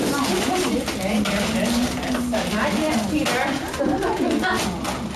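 Crinkling of a plastic popcorn bag and popcorn rustling as it is stuffed into gloves, with sharp crackles throughout, under the voices and laughter of people in the room.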